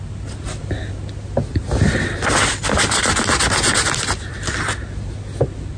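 A quick run of rubbing and scraping strokes close to the microphone, from about two to five seconds in, with a few lighter scrapes around it.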